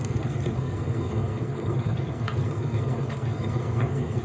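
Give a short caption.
Wooden chopsticks scraping and tapping in a rectangular tamagoyaki pan as the egg is stirred and rolled, with scattered sharp clicks and a faint sizzle of egg frying. Under it runs a steady low hum.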